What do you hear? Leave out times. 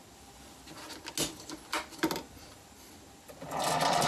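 A few clicks.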